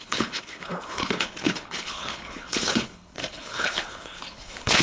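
Plastic DVD cases clicking and rattling as they are worked back into a box set by hand, with rustling and scraping handling noise and one loud knock near the end.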